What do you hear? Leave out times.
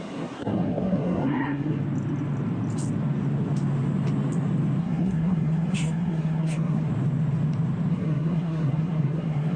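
Outdoor background noise.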